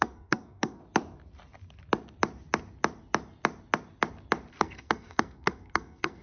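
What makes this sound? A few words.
tile tapping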